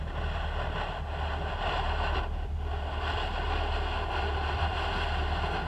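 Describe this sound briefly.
Motor cruiser under way: a steady low engine drone under a broad rush of wind and water over the bow.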